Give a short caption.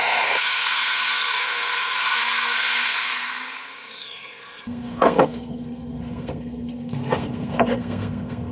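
Pencil and steel square tapping and scratching on wood.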